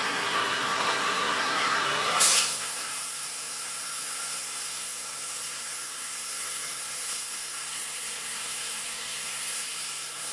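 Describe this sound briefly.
CNC plasma cutter and its machinery running on steel plate: a loud steady hiss and whine over a constant machine hum.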